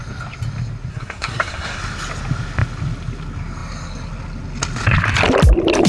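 Steady low rumble of a dive boat with faint clicks of gear, then about five seconds in a loud, churning splash as a scuba diver jumps in and goes under among rushing bubbles.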